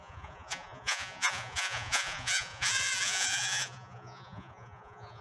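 Cordless impact driver loosening a thermostat-housing fastener: several short trigger bursts of hammering, then a run of about a second with the motor whine rising as the fastener spins out.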